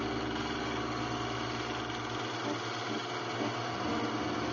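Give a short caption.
Electric cuticle-nipper sharpening machine running steadily, its motor humming with a grinding hiss as the steel jaw of a pair of cuticle nippers is held against the grinding wheel to raise a burr along the cutting edge.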